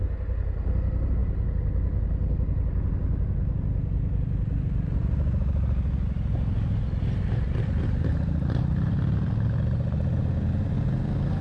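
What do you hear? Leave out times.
Motorcycle engine running while riding. Its pitch changes in steps a few times.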